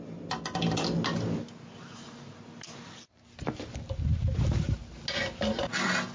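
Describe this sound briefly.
Metal motorcycle parts being handled and fitted during assembly: clusters of clinks and knocks.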